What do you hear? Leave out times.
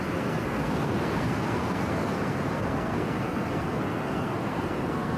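Steady rush of ocean surf breaking and washing toward the shore, with some wind noise on the microphone.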